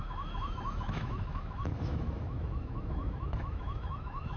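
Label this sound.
car alarm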